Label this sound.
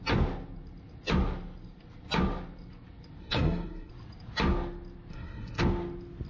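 sledgehammer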